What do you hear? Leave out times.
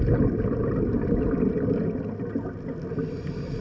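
Scuba regulator breathing heard underwater: a short hiss on each inhale, five in half a minute, and louder bursts of bubbling on the exhales, over a steady low rumble of the water.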